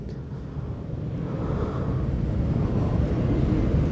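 A low rumbling background noise that slowly grows louder.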